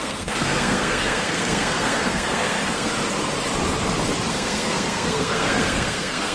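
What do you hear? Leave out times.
Heavy rain and floodwater rushing through a street: a loud, steady rush of noise. A faint high tone slowly wavers up and down over it.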